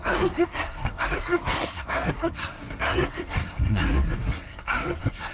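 A man's hard, rhythmic panting while running flat out, voiced breaths about twice a second, with footfalls on the path beneath. About three and a half seconds in, a low rumble briefly joins.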